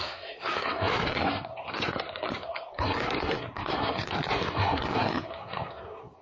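Close crunching and rustling as the phone is handled against a white woven plastic sack, in irregular bursts that stop about five and a half seconds in.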